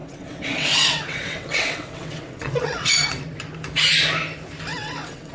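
Alexandrine parakeet sounds from the nest box: several short harsh bursts, the loudest about two and a half and three and a half seconds in, with faint wavering notes between them.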